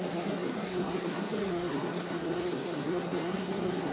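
Grizzly wood lathe running steadily at low speed, a pen mill in its chuck reaming the end of a pen blank down to the brass tube; a steady hum.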